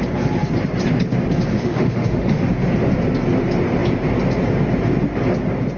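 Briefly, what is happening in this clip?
Running noise inside a moving Indian Railways locomotive cab: a loud, steady rumble with a low hum and frequent small clicks and rattles.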